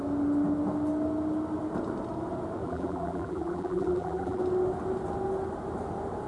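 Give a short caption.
Meitetsu 5300 series electric train heard from inside a motor car as it picks up speed: the traction motors whine, rising in pitch, over steady wheel-and-rail rumble.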